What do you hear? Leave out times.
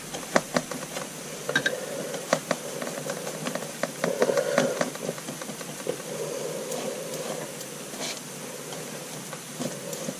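Paintbrush working watercolor paint in a plastic palette well: faint soft swishing with scattered light taps and clicks.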